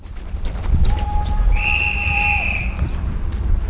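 A high, steady signal tone about a second long, with a lower steady tone under it that ends with a short dip. This is typical of the start signal of a paintball game. Low wind rumble on the microphone and a few sharp clicks run underneath.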